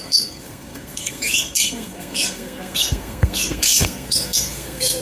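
Small birds chirping over and over in short, high-pitched calls, with a couple of low thumps and a sharp click about three and a half seconds in.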